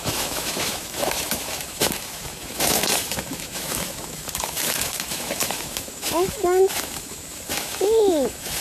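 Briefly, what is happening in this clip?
Footsteps crunching through dry leaf litter and twigs on a forest trail, in scattered sharp clicks and cracks.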